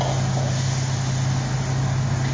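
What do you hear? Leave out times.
Steady low hum with a hiss, as from a running motor or fan, with light clinks and clatters of kitchenware now and then.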